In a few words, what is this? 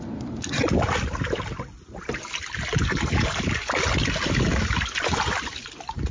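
hose water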